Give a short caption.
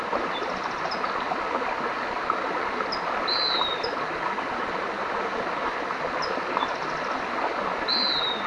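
A mountain stream running steadily.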